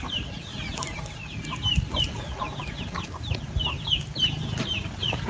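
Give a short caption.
Chickens peeping and clucking in rapid runs of short, high, falling peeps, with the crackle of a dry-grass fire burning under a metal grill grate.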